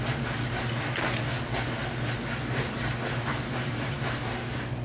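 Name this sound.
background hum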